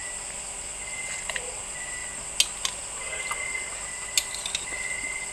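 A spoon clicking sharply against a bowl a few times while someone eats soup, loudest about two and four seconds in, over a faint steady high-pitched background.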